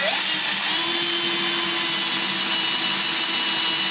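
Electric drill boring a Forstner bit into a softwood board, cutting a hole that overlaps an existing one. The motor whine rises as it spins up over about the first second, then holds steady under the cutting noise.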